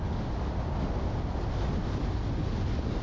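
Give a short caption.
Steady wind rush and road noise from a moving car, with wind buffeting the microphone.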